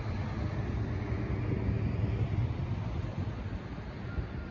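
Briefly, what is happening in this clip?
Supertram Class 399 tram-train pulling away from the stop.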